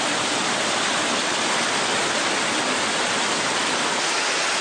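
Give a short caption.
Water cascading over a low concrete weir, a steady rush of falling and splashing water.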